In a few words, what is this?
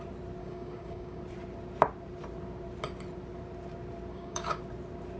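spoon and bowl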